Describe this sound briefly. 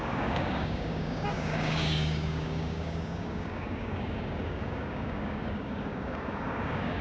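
Team support cars with bicycles on their roof racks driving past one after another, engines running and tyres on tarmac, each pass swelling and fading.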